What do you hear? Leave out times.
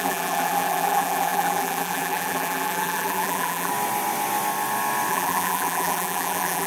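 Laser cutting machine running as its head cuts lines into a flat die board: a steady mechanical hum with several held whining tones that waver slightly.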